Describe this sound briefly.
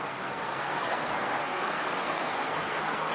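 Steady city traffic noise from the boulevard, an even hiss of passing vehicles.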